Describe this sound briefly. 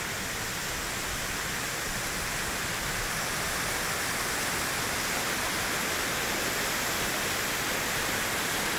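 Waterfall swollen with spring runoff cascading down a rock face.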